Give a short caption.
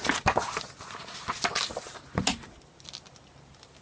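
Paper pages of a spiral-bound notebook being turned and handled.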